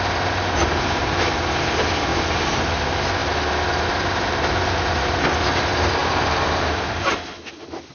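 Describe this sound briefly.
Tractor front loader's engine running steadily at close range while its forks handle a birch log at the sawmill.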